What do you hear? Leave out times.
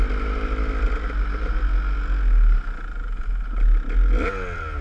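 Kawasaki KDX200's single-cylinder two-stroke engine running under way on a grass trail, its pitch rising and falling as the throttle is worked, with heavy wind rumble on the camera microphone.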